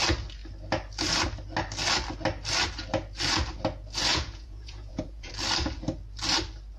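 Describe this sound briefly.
Kitchen knife slicing through lettuce on a chopping board.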